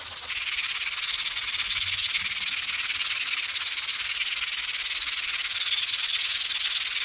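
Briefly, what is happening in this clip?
Abrasive paper sanding the metal housing of an old Solingen knife.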